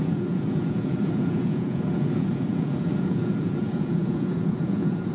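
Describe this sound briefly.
Loud roar inside the cabin of a Boeing 777-200 rolling out on the runway after touchdown.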